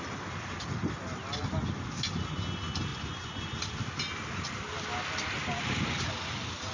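Steady outdoor noise of road traffic with the low murmur of people standing around, and a few sharp clicks.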